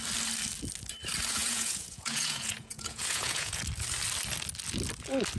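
A small hand fork scraping and raking through loose gravel and broken rock, with stones crunching and clinking in a run of uneven strokes. Near the end a short vocal 'ooh' is heard.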